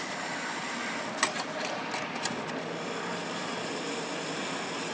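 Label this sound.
gas torch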